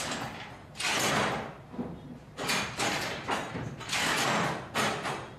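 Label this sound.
signal lever frame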